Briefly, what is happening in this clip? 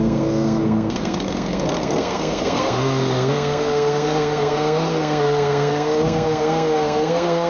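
Small gasoline engine of lawn-care equipment running under load, its speed wavering.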